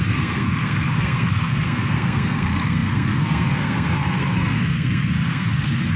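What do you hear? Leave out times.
Diesel locomotive engine running with a steady low rumble, as during a shunting move.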